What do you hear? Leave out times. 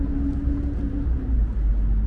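Street traffic.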